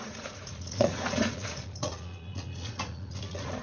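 Metal slotted spoon tossing puffed rice and chopped vegetables in a stainless steel bowl: a steady rustle with light scrapes of metal on steel.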